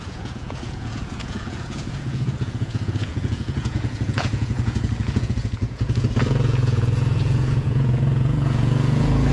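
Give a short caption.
Street sounds of a residential lane.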